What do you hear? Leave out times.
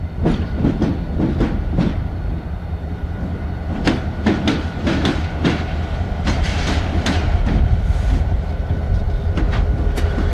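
Diesel freight locomotives passing close by.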